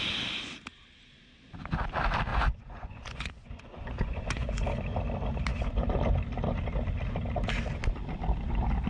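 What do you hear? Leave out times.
Wind rushing past the cockpit of a Cumulus motorglider and buffeting the camera microphone.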